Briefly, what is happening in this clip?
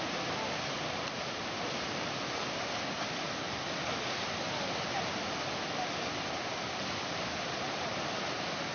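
Tidal rapids at flood tide: fast sea water rushing and breaking in a large standing wave, a steady, even rushing noise that does not let up.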